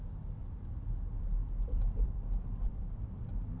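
Steady low road rumble inside a car's cabin at freeway speed, from the tyres and engine, with a few faint ticks.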